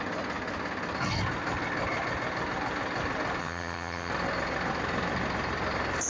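Powertrac 435 DI tractor's diesel engine idling steadily, with a single thump about a second in and a short hiss near the end.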